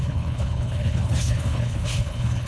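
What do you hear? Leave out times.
Steady low hum of a research ship's engines and machinery.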